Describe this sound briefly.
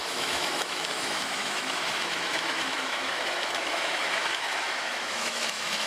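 H0-scale model train, a Lima DB class E 151 locomotive pulling a rake of coaches, running on the layout's track. It makes a steady rush of small wheels rolling over the rails and their joints, with the motor whirring, and grows louder and drops back several times as it comes past.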